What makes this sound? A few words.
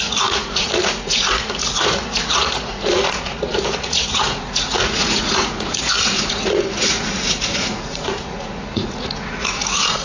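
ice chewing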